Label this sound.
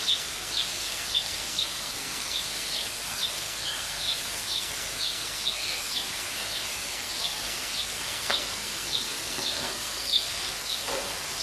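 chirping animal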